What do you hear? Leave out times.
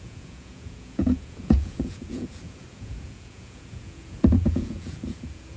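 Large bristle brush stroking wet oil paint on a stretched canvas: dull thumps of the canvas and short scrapes of the bristles, in three brief groups.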